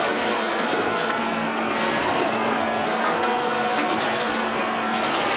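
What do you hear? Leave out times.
LPPP1300 roll-forming line running, with steel sheet feeding through its forming rolls into corrugated wall panel. A steady mechanical rumble and clatter at an even level, with a constant hum and scattered metallic clicks.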